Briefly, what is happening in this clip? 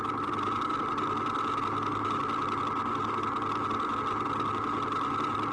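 Motorcycle engine idling steadily.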